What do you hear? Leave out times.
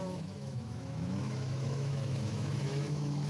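Several figure-8 race cars' engines revving hard and backing off as they race around the dirt track, their pitches rising and falling over one another.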